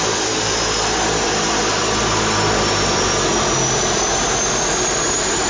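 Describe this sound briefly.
Seaplane's turboprop engines heard from inside the cockpit, running steadily at low power while the plane taxis on the water, with a loud hiss and steady low engine tones.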